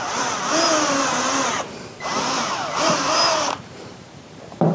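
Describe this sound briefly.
Worx 20V cordless drill with a 2.5 mm bit boring a pilot hole into a wooden cleat.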